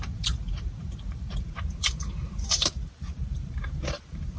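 A person chewing a mouthful of stuffed bell pepper and rice close to the microphone: soft wet mouth clicks and smacks, two of them sharper around the middle, over a faint low hum.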